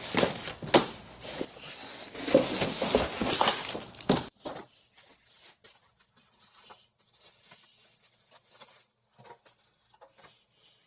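Polystyrene foam packing inserts, plastic wrapping and cardboard box being handled as a canister vacuum is unpacked: rubbing, rustling and knocks, ending in a sharp knock about four seconds in. After that only faint handling clicks.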